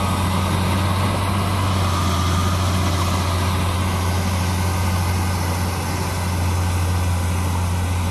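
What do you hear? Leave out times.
BD65 crawler bulldozer's diesel engine running steadily under load as it pushes earth, a low, constant drone.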